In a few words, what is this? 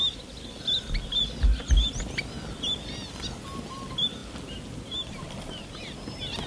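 finch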